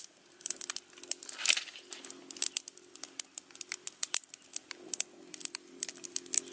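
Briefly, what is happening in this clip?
Small wood fire crackling in irregular sharp snaps, mixed with the rustle of leaves being handled.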